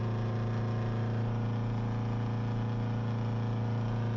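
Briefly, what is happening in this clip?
V8 diesel semi-truck engine running under way, heard from inside the cab.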